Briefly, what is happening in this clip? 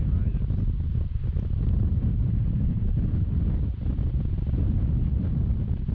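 Wind rushing over an action camera's microphone in paraglider flight.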